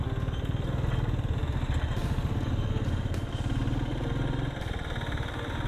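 Royal Enfield Meteor 350's single-cylinder engine running steadily with an even low beat, the motorcycle under way.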